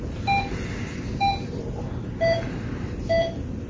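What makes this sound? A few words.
patient monitor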